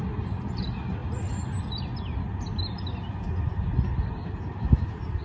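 Birds chirping over the low rumble of a distant RER C electric commuter train running past, with a single low thump about four and a half seconds in.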